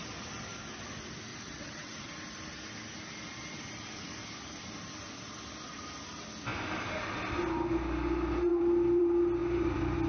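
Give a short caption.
A UDM-2216 three-axis CNC machining center running its program after cycle start.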